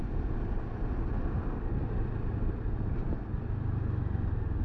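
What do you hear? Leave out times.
Kawasaki Versys 650 motorcycle's parallel-twin engine running steadily as the bike is ridden at low speed.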